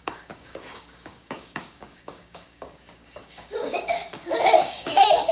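Scattered light taps, then from about three and a half seconds in loud laughter in several bursts.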